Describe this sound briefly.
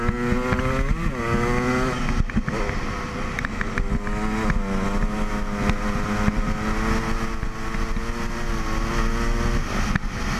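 Yamaha dirt bike engine heard close up from onboard while racing. Its pitch climbs hard under acceleration and drops back again and again as the rider throttles up and eases off through the laps.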